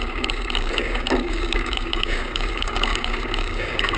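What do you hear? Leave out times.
GoPro camera tied onto the bicycle with a shoelace, rattling and vibrating against the bike as it rolls over a dirt and gravel path: a dense, continuous clatter of rapid ticks.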